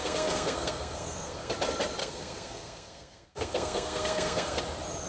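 Rumbling, rattling noise with irregular sharp clacks and a brief high squeal. It fades down about three seconds in, then cuts back in abruptly and the same stretch plays again.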